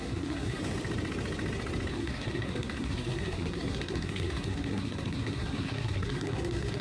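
A fishing boat's inboard engine running steadily under way, heard from on deck as a low, even engine sound.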